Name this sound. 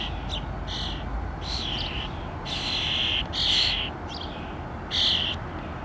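starling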